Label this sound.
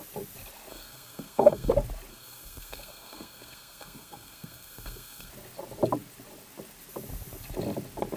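kayak paddling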